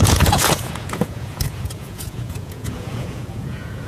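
Foil trading-card pack wrapper tearing and crinkling for about the first second, then only a few faint soft clicks.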